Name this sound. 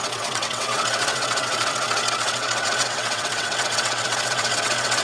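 sewing machine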